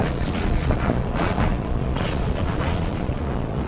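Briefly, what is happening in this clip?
Bristle brush scrubbing oil paint onto a stretched canvas in many short, irregular strokes, a soft dry swishing.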